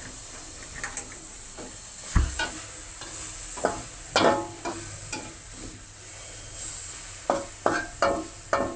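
Genjer stir-fry sizzling in a wok while a metal spatula scrapes and clinks against the pan, with a dull thump about two seconds in and a quick run of clinks near the end. The pan is frying dry enough that its bottom has scorched a little.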